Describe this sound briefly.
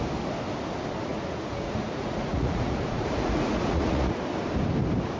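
Strong, gusty windstorm wind rushing through trees and buffeting the camcorder microphone, a loud continuous rushing noise with low rumbling gusts.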